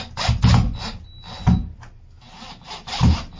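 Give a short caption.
Cordless drill driving a wood screw through a doorbell mounting bracket into wooden trim.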